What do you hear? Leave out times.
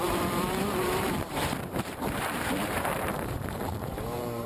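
TM MX 125 two-stroke motocross engine held at high revs at speed, with wind rushing over the microphone.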